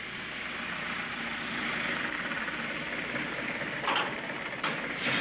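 Vehicle noise: a steady hissing rush that swells louder near the end, with a sharp knock about three and a half seconds in.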